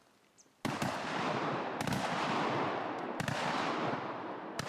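Hunting shotguns fired in a volley of several shots, about one a second, each followed by a long echo.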